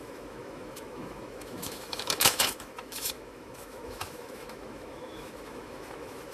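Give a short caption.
Paper being handled on a desk: a spiral notepad's pages rustling.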